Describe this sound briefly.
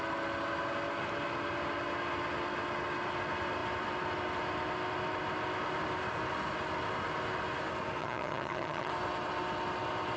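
Sur-Ron X electric dirt bike's motor and drivetrain whining under way on pavement, over wind and tyre noise.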